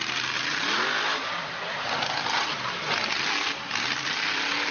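Monster truck's big engine revving up and down again and again as the truck drives across grass, its pitch rising and falling several times.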